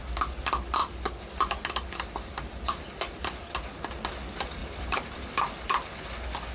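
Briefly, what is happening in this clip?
A metal spoon clicking and scraping against a small jar and a plastic mixing bowl as mustard is scooped out and knocked off into the bowl.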